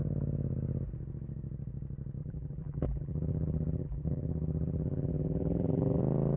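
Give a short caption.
Yamaha XSR700's CP2 parallel-twin engine through an Akrapovič exhaust with the dB killer removed, on the move.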